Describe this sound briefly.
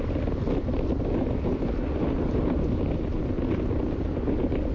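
Wind buffeting the microphone of a bike-mounted action camera while riding: a steady low rushing noise.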